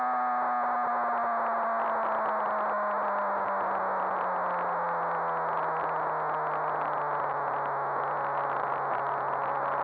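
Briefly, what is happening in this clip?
Suzuki GSX-R1000 K7's inline-four engine on track.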